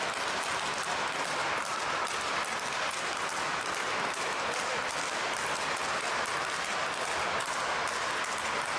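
Speedball rackets striking balls tethered to poles, from several players at once, in many quick clacks that blend into a steady clatter.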